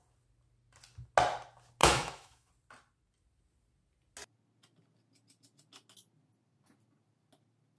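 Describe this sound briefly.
The plastic bottom access cover of an HP ProBook 450 G5 laptop being unclipped and lifted off the chassis: irregular clicks, snaps and scrapes of plastic.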